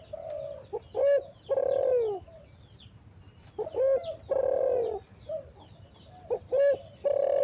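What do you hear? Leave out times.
Spotted dove cooing.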